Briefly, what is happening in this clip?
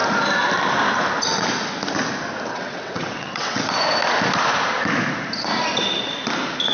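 Basketball being dribbled on a hardwood gym floor, the bounces echoing in a large hall, with short high sneaker squeaks and the voices of players and onlookers throughout.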